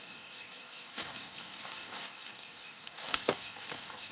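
Handling noises as a soldier's rifle and backpack are set down and people settle by a wood fire: light rustling with a few sharp knocks, the loudest pair a little past the middle. Behind them is a faint, steady, evenly pulsing high chirping.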